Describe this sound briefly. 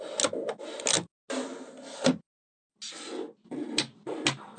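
Small magnetic balls clicking and snapping against each other as they are handled, about a dozen sharp, irregular clicks with softer rattling and sliding in between.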